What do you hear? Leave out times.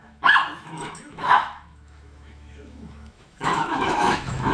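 Two small dogs play-fighting.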